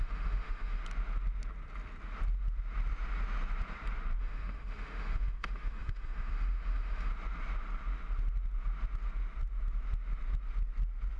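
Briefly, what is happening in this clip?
Helmet-camera audio of a downhill mountain bike rolling fast down a dirt track: a steady rumble of wind on the microphone and tyre noise on the dirt, broken by scattered sharp clicks and knocks as the bike goes over bumps.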